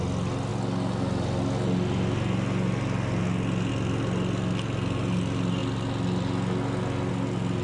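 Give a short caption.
Stiga riding lawn tractor's engine running at a steady speed as it drives across the grass.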